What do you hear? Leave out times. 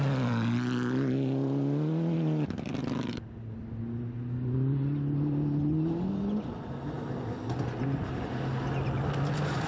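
Rally cars, Mitsubishi Lancer Evolutions among them, driven hard on a gravel stage. The engines rev high and drop over and over through gear changes and lifts. Several passes follow one another, with sudden changes between them.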